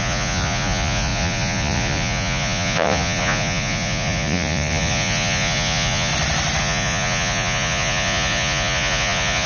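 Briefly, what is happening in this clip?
Engine of a portable bandsaw sawmill running steadily.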